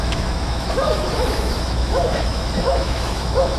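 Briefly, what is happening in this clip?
Outdoor pond-side ambience.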